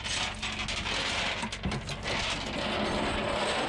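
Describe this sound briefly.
Tow truck engine running at raised idle under a long stretch of metal clanking and scraping.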